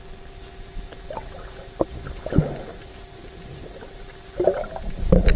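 Muffled knocks and sloshing of water against an underwater camera's waterproof housing, heard through the submerged camera's own microphone, over a faint steady hum. The knocks come a few times, and the loudest, sharpest one falls near the end.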